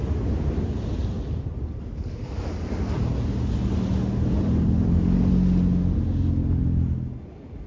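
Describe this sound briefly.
Ocean waves breaking on a rocky shore. Two breakers crash one after the other.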